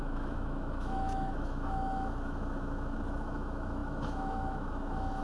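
Mercedes-Benz Citaro Facelift city bus idling at a stop with a steady engine hum. A short high warning beep from the bus sounds four times, in two pairs, one pair about a second in and one near the end.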